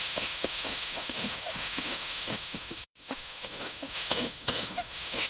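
Masala sizzling in hot oil in a metal kadhai while a metal spatula scrapes and stirs it. The sound breaks off suddenly about two and a half seconds in; after that, chopped banana flower is stirred into the frying masala with quicker, sharper scrapes of the spatula against the pan.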